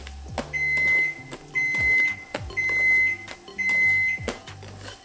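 Oven's preheat-done alert: four beeps at one steady high pitch, each about half a second long and about a second apart, signalling that the oven has reached its set temperature of 350°F.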